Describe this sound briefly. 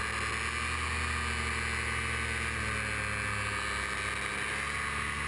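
Paramotor engine and propeller running steadily in flight.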